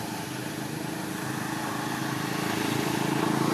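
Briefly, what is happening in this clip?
A motor vehicle passing by.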